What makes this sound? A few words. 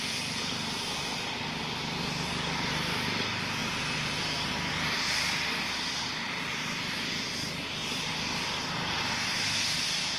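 helicopter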